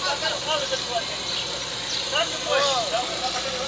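Diesel engines of a tractor and a wheeled excavator running steadily, with short bursts of voices calling now and then over the hum.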